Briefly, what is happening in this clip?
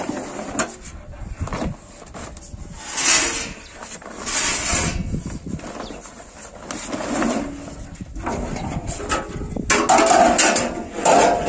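Rustling and scraping of cloth and objects being shifted about.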